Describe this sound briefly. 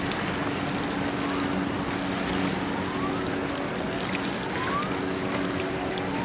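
Steady rush of wind and heavy rain on the microphone.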